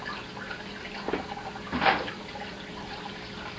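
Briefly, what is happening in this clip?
Home aquarium's water running steadily.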